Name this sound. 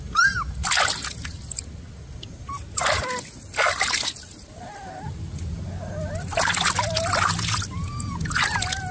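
dog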